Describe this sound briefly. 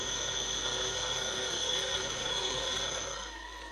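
Milling machine spindle running with a steady whine while a 12 mm roughing end mill cuts a slot in a cast iron block.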